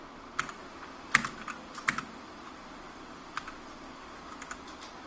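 Slow, sparse typing on a computer keyboard: about eight faint, separate keystroke clicks with uneven pauses between them.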